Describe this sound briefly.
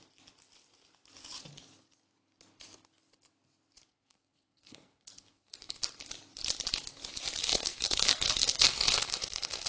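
Trading-card pack wrapper being torn open and crinkled by hand.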